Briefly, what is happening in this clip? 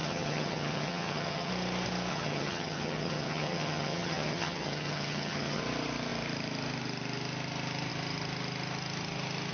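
1962 Snow Bird S-262 snowblower's small engine running steadily under load as it throws snow, growing a little fainter as the machine moves away.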